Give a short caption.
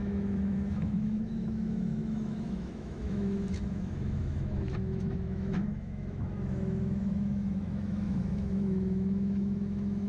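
Valmet 840 forwarder's diesel engine running steadily under the load of its hydraulic crane as it unloads logs, heard from inside the cab. The engine note dips and recovers as the crane moves, with a few knocks of logs landing.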